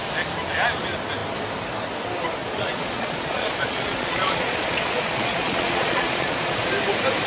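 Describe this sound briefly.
City street ambience: a steady hiss of traffic on a wet road, with the indistinct voices of a group of people talking.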